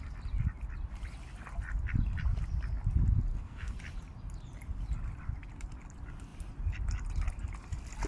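Mallard ducks quacking and calling in short bursts throughout, with a low rumble underneath that swells twice, about one and a half and three seconds in.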